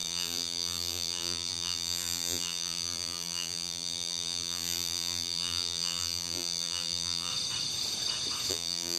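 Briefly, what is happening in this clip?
Night chorus of crickets and other insects, a steady high-pitched trilling, with a few faint clicks scattered through it.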